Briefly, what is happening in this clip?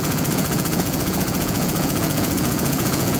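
Motorized railcart (speeder) running steadily down the track: a constant engine drone with the rattle and vibration of the cart rolling on the rails.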